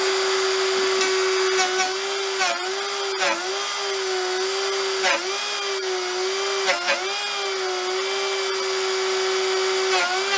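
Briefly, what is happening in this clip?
A Shapeoko Pro CNC's router spins a large-diameter surfacing bit through a 1/4-inch MDF fence strip with a steady high whine.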